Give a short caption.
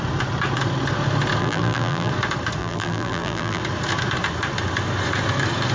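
Mitsubishi Pajero's engine running under load as the SUV is winched and crawls up a washed-out sandy track.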